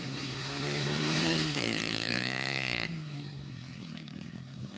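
Pit bike's small single-cylinder engine revving under throttle as the bike rides off. The pitch climbs to its loudest about two seconds in, falls away sharply as the throttle is closed about a second later, and picks up again near the end.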